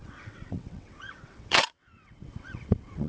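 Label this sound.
airsoft gun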